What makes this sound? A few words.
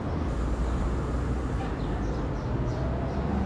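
street traffic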